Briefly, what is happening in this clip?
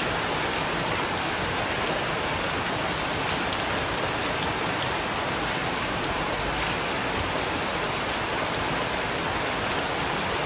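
Steady rain falling, a dense even hiss, with a few sharp ticks of single drops striking a hard surface.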